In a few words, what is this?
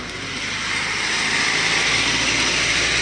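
vehicle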